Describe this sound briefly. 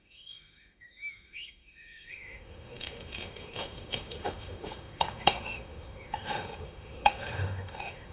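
Small birds chirping at intervals.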